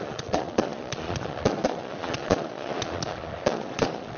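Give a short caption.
Fireworks going off in a continuous rapid barrage.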